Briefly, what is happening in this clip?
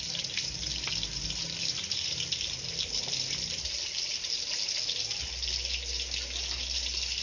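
Whole tilapia deep-frying in a wok of oil: a steady sizzling hiss dense with small crackles, over a low rumble.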